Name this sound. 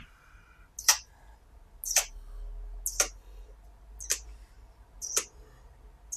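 bed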